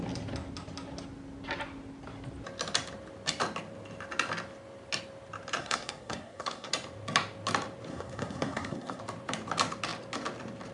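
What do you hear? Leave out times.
Irregular light clicks and taps of hard 3D-printed plastic parts being handled and fitted together, with screws being set into the housing.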